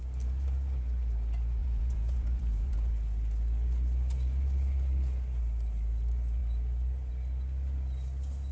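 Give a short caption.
Jeep Wrangler driving slowly off-road over dirt, heard from inside the cab.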